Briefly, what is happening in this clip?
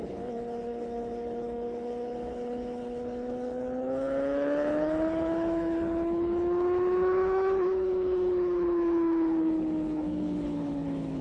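Yamaha R6's inline-four engine running through an Akrapovic titanium exhaust, heard from the rider's seat at speed. The revs rise and fall smoothly.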